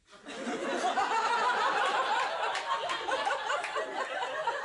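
Audience laughing loudly, breaking out about half a second in and going on as a dense crowd of overlapping voices.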